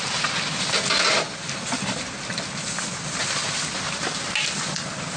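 A pile of bean sprouts dropped from a plastic basket into a large pot of hot soup, with a short, loud rustling splash about a second in. Near the end, a metal ladle stirs the soup and clinks twice against the metal pot, over steady background noise.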